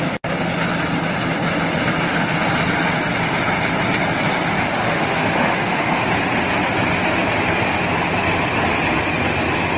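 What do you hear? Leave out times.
Iseki HC80P rice combine harvester running steadily as it harvests.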